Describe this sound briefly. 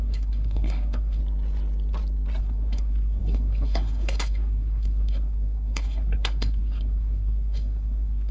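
Close-up mouth sounds of a person chewing rice and curry, with wet smacks and many small scattered clicks as fingers gather food on a stainless steel plate. A few sharper clicks stand out.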